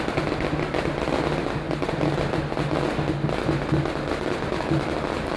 內湖區湖濱里, Taipei City - Festivals
Traditional Festivals, The sound of firecrackers, Traffic Sound
Please turn up the volume a little. Binaural recordings, Sony PCM D100+ Soundman OKM II
Taipei City, Taiwan, 12 April 2014